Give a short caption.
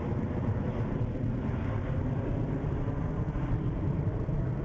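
Boeing jetliner turbofan engines at takeoff power.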